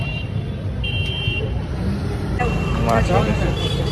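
Busy street ambience: a steady low rumble of traffic with two short, high horn toots in the first second and a half, and voices near the end.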